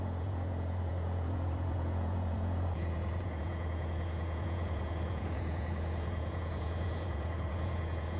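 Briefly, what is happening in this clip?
Piper PA-28's piston engine and propeller running as the aircraft taxis, heard inside the cabin as a steady hum.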